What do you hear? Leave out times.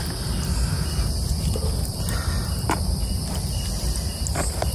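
Crickets trilling steadily at night, with a few faint clicks over them.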